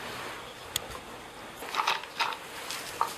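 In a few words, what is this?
cat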